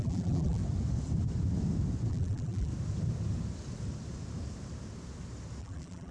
Jūrmala, Latvia, rain starts, abandoned area
walking through half abandoned aream collecting Ivan Chai for tea, suddenly sky darkens....